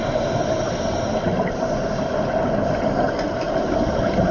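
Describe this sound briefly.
Underwater recording of a scuba diver breathing through a regulator.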